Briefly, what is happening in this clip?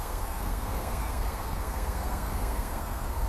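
Steady outdoor background noise with a fluctuating low rumble, no distinct event standing out.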